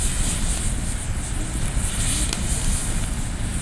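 Wood campfire burning with a steady hiss and one sharp crackle about two and a half seconds in, over a low rumble.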